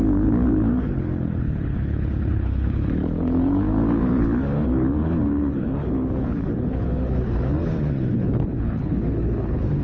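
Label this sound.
engine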